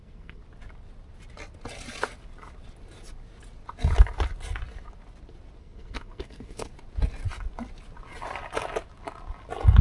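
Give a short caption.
A folding camp chair being handled and folded: irregular fabric rustling and crinkling with light clicks from its frame, and a few louder knocks and crunches.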